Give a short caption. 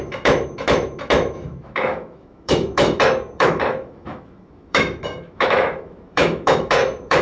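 Blacksmith's hammer striking a red-hot steel rod on an anvil, drawing out a scarf for forge welding.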